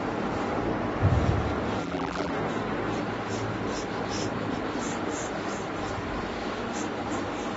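A cloth wiping chalk off a chalkboard: faint, irregular rubbing strokes, with one dull thump about a second in.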